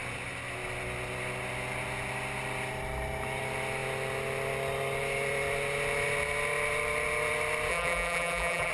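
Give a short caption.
2006 Suzuki GSX-R1000's inline-four engine running under way at road speed, with wind rush on the microphone. The engine pitch climbs and falls slowly.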